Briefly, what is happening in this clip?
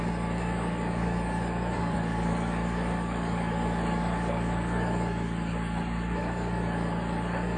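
John Deere lawn and garden tractor engine starting.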